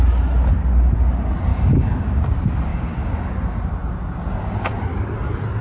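Steady low outdoor rumble on a handheld phone microphone, heaviest in the first second, with a few faint knocks as the phone is carried along the car.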